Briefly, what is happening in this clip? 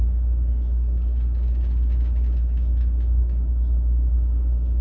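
A steady low rumble at an even level.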